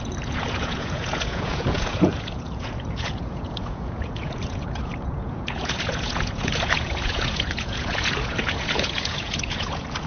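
Water splashing as a hooked coho salmon thrashes at the surface and is scooped into a landing net beside a kayak. The splashing is busiest from about six seconds in, over a steady low rumble.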